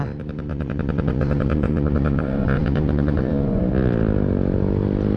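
Motorcycle engine running as the bike slows to a stop, its pitch falling between about two and a half and four and a half seconds in before it settles to a steady idle.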